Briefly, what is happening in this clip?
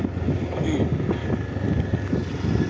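Wind buffeting the microphone over a steady low rumble from a moving vehicle.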